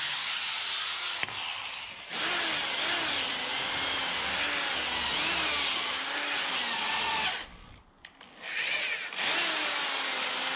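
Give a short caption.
Angle grinder with an abrasive disc running against a wooden 2x4, sanding it down. The motor's whine wavers as the disc is pressed into the wood, with two brief pauses late on.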